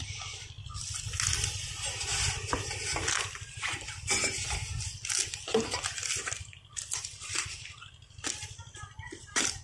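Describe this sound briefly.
Handling noises of hands working a rubber suction hose and pump fittings: rustling and scraping with scattered sharp clicks and taps, over a low rumble.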